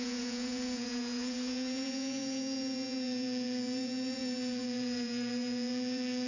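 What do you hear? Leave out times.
TBS Discovery Pro quadcopter's motors and propellers running in flight, a loud steady buzzing hum heard from the drone's own camera.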